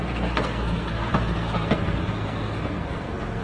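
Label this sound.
diesel locomotive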